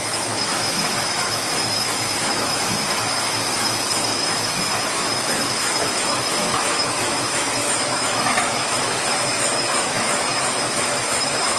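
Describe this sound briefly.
Steam engine of the steam tug Cervia, run on steam for the first time in 30 years. It gives a steady hiss of steam with a thin, constant high-pitched whistle over it and a few faint light knocks.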